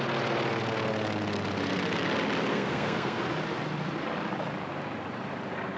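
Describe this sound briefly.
Twin-engine propeller plane flying over, its piston engines droning steadily, the pitch sliding slowly as it passes.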